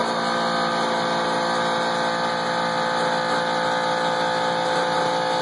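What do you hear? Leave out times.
Powder-coating equipment running: a steady motor hum with air hiss.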